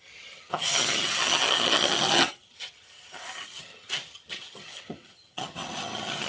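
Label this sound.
wood scraper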